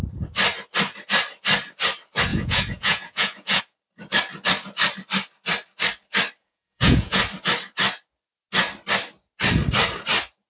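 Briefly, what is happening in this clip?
A carrot being grated on a metal box grater.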